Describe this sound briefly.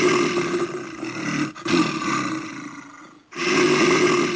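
Brown bear roaring.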